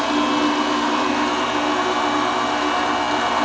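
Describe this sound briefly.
Electric chum grinder running steadily as it grinds frozen fish into chum.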